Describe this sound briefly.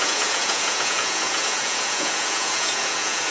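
Kitchen knife being sharpened on a whetstone: the blade scraping back and forth over the stone, making a steady hiss.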